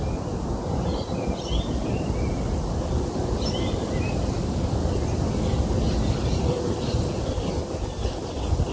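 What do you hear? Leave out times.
Small birds chirping and twittering in short, scattered calls over a low, steady background rumble.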